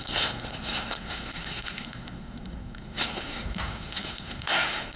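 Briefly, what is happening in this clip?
Soft pastel stick scraped quickly with a tool, shaving coloured powder into a bowl.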